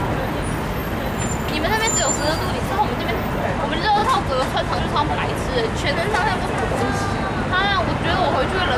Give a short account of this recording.
in front of the Bus stop, One girl is using the phone with a friend complained the weather is very hot, Sony ECM-MS907, Sony Hi-MD MZ-RH1